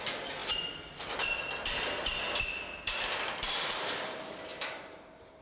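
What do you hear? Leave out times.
Steel-framed wire-mesh gate being pulled shut, with a rapid run of metal clanks and rattles and a ringing metallic note.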